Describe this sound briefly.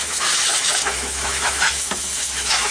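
Compressed air hissing from an air-line nozzle in a steady stream, swelling and easing a little as it is played over the parts, blowing dust out of a commercial bottle cooler's refrigeration compartment.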